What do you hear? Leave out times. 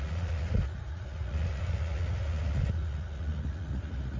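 Engine of a 1986 Chevrolet tandem-axle grain truck idling steadily, a low even rumble.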